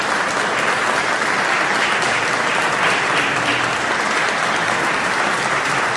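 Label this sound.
applause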